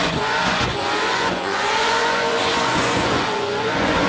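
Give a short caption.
A car's engine is held at high revs during a burnout, its pitch dipping and rising again and again.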